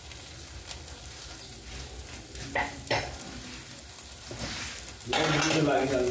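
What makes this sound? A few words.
frying food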